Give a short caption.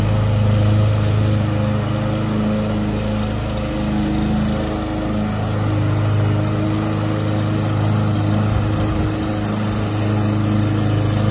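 Troy-Bilt TB200 walk-behind lawn mower running steadily while cutting grass.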